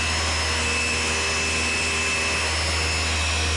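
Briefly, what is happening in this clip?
Gear-driven orbital polisher running steadily with a foam pad pressed against a truck's painted panel, cutting out holograms and scratches with compound. Its motor gives a constant low hum under a steady high whine.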